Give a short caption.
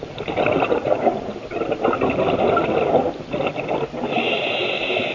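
Scuba regulator breathing heard underwater.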